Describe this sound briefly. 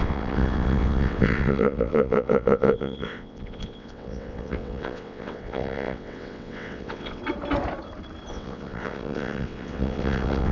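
Mountain bike riding a dirt trail: steady wind rush on the microphone with tyres rolling over dirt and stones.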